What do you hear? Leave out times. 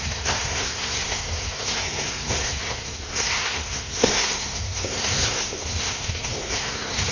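Vegetable fried rice sizzling in a kadai over a gas flame while a wooden spatula stirs and tosses it, with frequent short scrapes and knocks of the spatula against the pan.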